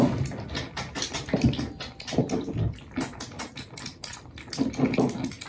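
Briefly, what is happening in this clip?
Kittens of about one month eating wet food from bowls side by side: fast, irregular wet smacking and lapping clicks from several mouths at once.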